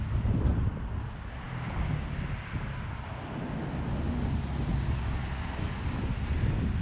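Wind buffeting the microphone with a low rumble, over the hiss of road traffic on wet tarmac; a vehicle passes and swells louder around the middle.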